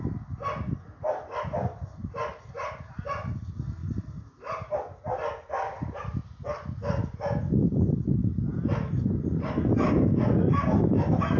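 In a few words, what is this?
dog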